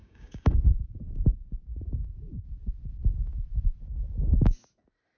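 Handling noise on a smartphone's microphone as the phone is picked up and turned around: low rumbling with repeated knocks and thumps, cutting off suddenly near the end.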